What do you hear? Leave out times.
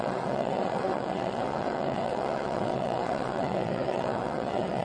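Handheld butane torch burning with a steady rushing hiss as it heats the base of a stainless-steel thermoacoustic Stirling engine.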